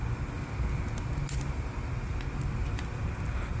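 Oak wood fire burning in a smoker's firebox, crackling with a few sharp pops, the loudest about one and a half seconds in, over a low steady rumble; the oak is a little damp.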